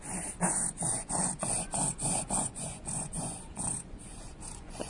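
A baby's quick, breathy huffs close to the microphone, about three a second, easing off near the end.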